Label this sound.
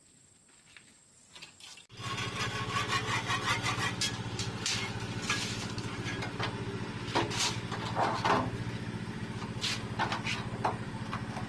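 engine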